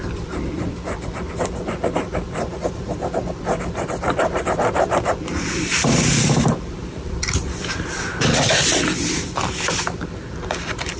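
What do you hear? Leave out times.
Thin clear plastic sheet crinkling and rubbing against a paper journal page as it is pressed down with ink on it and peeled away, in short rustles and scrapes with quiet gaps between.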